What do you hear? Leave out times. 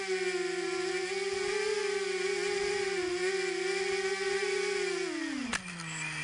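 RMRC Mudskipper 250 FPV quadcopter's brushless motors spinning with a steady high whine that wavers a little in pitch.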